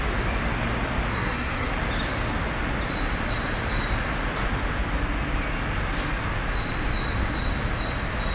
Recorded on a rainy sunday in London, Streatham/Brixton Hill